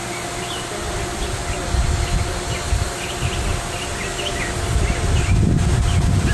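Outdoor ambience of small birds chirping faintly and often, over a faint steady hum. Low rumbling noise on the microphone builds from about one and a half seconds in and is loudest near the end.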